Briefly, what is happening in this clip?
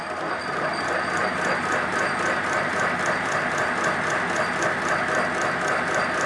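5-inch gauge live-steam model locomotive running on compressed steam with its wheels turning freely: a quick, even chuffing from the cylinders over a steady hiss of steam.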